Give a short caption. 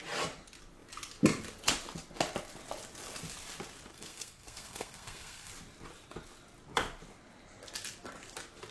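Shrink-wrap being torn off a box of 2022 Panini Elements Football cards and the cardboard box opened by hand.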